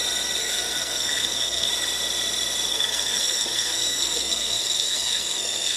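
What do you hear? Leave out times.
Bandsaw running with a steady high whine, its blade cutting a curve through a thick laminated wood blank.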